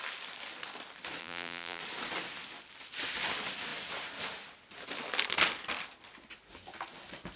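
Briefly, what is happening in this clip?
Bubble wrap and plastic packaging crinkling and rustling in irregular bursts as it is handled, with a few light knocks.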